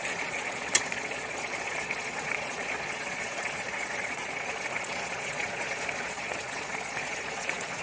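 Small brinjals in a thick peanut-powder gravy simmering in a kadhai: a faint, steady bubbling hiss. One light click about a second in.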